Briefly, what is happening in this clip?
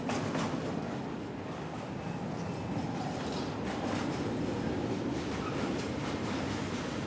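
Freight train of tank wagons rolling past behind electric locomotives: a steady rumble with wheels clicking over rail joints, the clicks coming in clusters as groups of axles pass.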